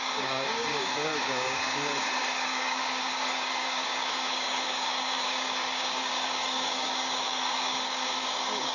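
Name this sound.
hair dryer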